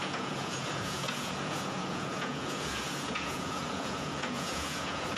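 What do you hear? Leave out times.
Paper tube making machinery running steadily: a dense, continuous mechanical clatter with a steady high whine over it.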